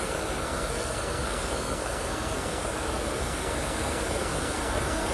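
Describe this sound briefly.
TEP70BS diesel passenger locomotive's 16-cylinder diesel engine running under power as it pulls a train away from a standstill, growing steadily louder as it draws near.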